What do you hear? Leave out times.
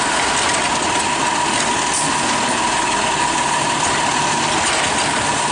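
Diesel engine of a Peterbilt 320 side-loader garbage truck running.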